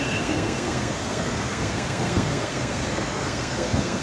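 Steady rushing noise under faint background voices.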